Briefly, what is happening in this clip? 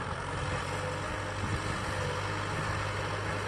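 Kubota M6040SU tractor's diesel engine running steadily under load while ploughing, heard from a distance as a low hum.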